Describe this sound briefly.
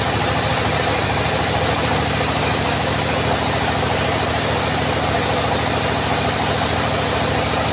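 Engine-driven vertical band sawmill running steadily while a teak log is fed through the blade. The engine and a high cutting hiss go on without a break.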